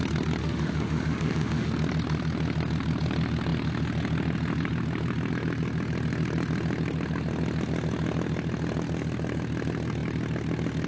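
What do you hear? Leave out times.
The 37-litre Rolls-Royce Griffon V12 of a Supermarine Spitfire Mk.XVIIIe running at low power as the fighter taxis.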